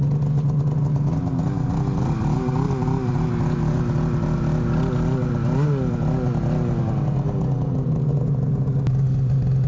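Snowmobile engine idling steadily. Over several seconds in the middle, a second engine rises in pitch to a peak about six seconds in and then falls away.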